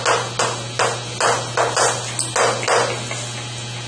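Chalk tapping and scratching on a chalkboard as numbers and an equals sign are written: about nine sharp taps a third of a second apart, stopping about three seconds in.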